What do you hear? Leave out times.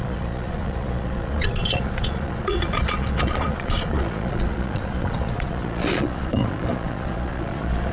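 Scattered light clinks and taps of hard objects in three short clusters, over a steady low hum.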